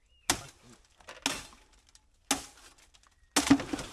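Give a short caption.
Bamboo being chopped.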